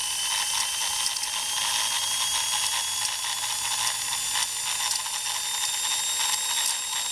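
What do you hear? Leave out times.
Karsten Gintschel "Tornado" model steam turbine starting up.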